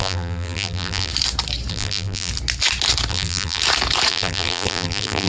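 Foil booster pack wrapper crinkling as it is drawn from the box and torn open: a run of crackly rustling and tearing that grows louder in the second half.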